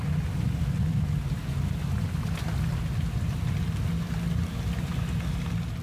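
Low, steady engine rumble of an old off-road pickup truck on big tyres, crawling slowly through mud.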